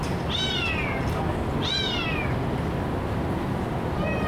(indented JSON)
{
  "title": "Jivalino, Koto island - Small tribes",
  "date": "2014-10-29 14:32:00",
  "description": "Small tribes\nZoom H2n MS +XY",
  "latitude": "22.04",
  "longitude": "121.57",
  "altitude": "31",
  "timezone": "Asia/Taipei"
}